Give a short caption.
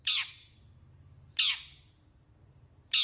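Long-tailed shrike (cendet) giving a series of about seventeen short, sharp calls.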